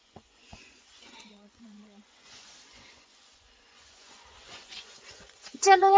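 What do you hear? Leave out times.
Scattered light knocks and scuffs of people crawling through a tight rock cave passage, bodies and hands brushing against rock, with faint voices in the background.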